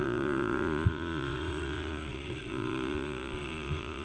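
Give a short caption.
A youth racing quad's engine running at changing throttle over a rough trail, with frequent knocks and rattles from the machine bouncing.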